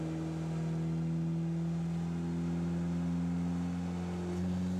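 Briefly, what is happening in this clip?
Turbocharged 2015 Polaris Slingshot 2.4-litre four-cylinder engine on a chassis dyno: a steady run.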